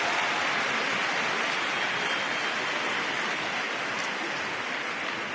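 Arena crowd applauding a figure skater's introduction: a steady, even clatter of clapping that slowly fades toward the end.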